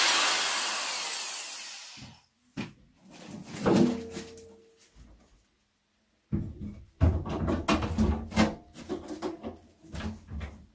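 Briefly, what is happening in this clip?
Corded jigsaw cutting through a countertop to enlarge a too-tight sink cutout.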